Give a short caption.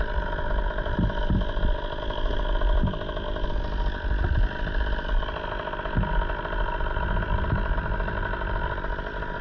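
A small engine running steadily at a constant speed, with irregular low knocks and thumps over it.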